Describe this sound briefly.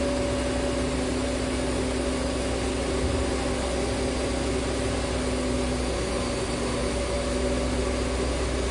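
Large mobile crane's diesel engine running steadily while it holds and hoists a heavy load: a constant drone with a low rumble and a steady hum.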